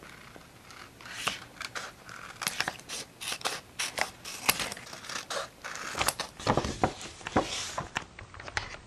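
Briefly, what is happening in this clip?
Paper crafting at close range: paper being handled and worked.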